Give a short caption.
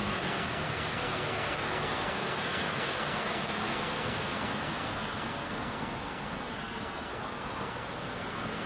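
Street traffic, with motor vehicles passing close by one after another over a steady background of road noise.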